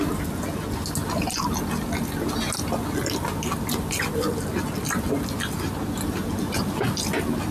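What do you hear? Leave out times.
Close-up eating sounds of people eating by hand: chewing, biting and wet mouth smacks as many short clicks.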